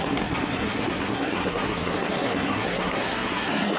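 Steady roar of breaking ocean surf mixed with wind noise on the microphone. A short rising whine comes in near the end.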